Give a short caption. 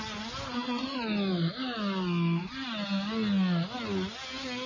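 Handheld cordless power tool motor running under load while cutting out the rotted wood core of a fiberglass sailboat deck.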